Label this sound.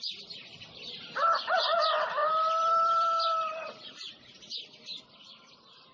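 rooster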